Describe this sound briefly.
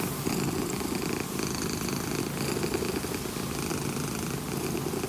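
Domestic cat purring steadily and faintly, the purr swelling and easing in a regular rhythm.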